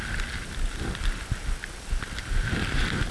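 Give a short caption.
Wind rumbling on the microphone, with scattered light clicks and knocks of handling.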